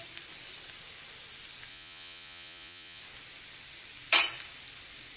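Chickpeas frying in a steel kadhai, a steady soft sizzle. About four seconds in, one sharp clink.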